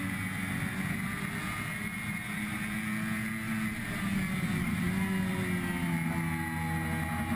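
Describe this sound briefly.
Triumph Daytona 675R's three-cylinder engine under race load, heard from a camera mounted on the bike. The revs climb and drop several times as it shifts through the gears and slows for corners, with gear-change steps in the pitch.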